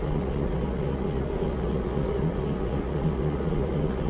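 A steady low mechanical hum with a few fixed tones, with faint light ticks above it.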